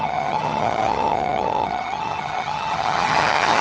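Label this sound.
level crossing alarm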